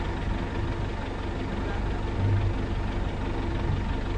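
Safari jeep's engine running steadily as the jeep drives along a dirt track.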